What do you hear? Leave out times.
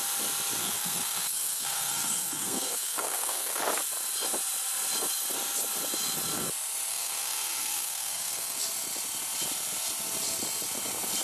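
Belt grinder running with its abrasive belt sanding a knife's stabilized oak handle, a steady loud hiss.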